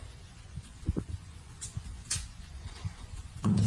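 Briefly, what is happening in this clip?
Plastic toiletry bottles on a tiled shelf pushed and knocked about by a cat's paw: a few scattered knocks and scrapes.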